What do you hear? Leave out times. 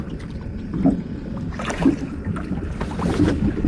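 Small waves slapping and lapping irregularly against the side of an aluminum fishing boat.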